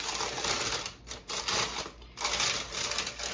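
Thin white packing paper crinkling and rustling as it is pulled off a wrapped item, in irregular bursts with two brief pauses.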